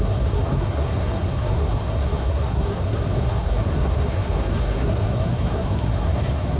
Nördliche Innenstadt, Potsdam, Germany - Nightingale floor - a pressure of creaks, squeaks and groans
Walking over the spectacularly creaky floor of the disused library/sports hall in ZeM (Brandenburgisches Zentrum für Medienwissenschaften - Brandenburg Media College). This impressive building is a legacy from the DDR, now used as a college but scheduled for demolition in the future. This recording was made walking over the wooden floor in the near dark trying to avoid empty shelves and somewhat precarious piles of discarded items stacked there. The idea of the 'nightingale floor' comes from Japan, where such a creaky floor was used to forewarn of approaching people and guard against attacks by stealthy assassins.
24 October 2016